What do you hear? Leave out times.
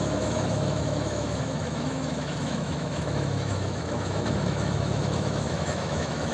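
Four-wheel-drive John Deere tractor's diesel engine running steadily under load while it pulls a straw baler through a wet paddy field.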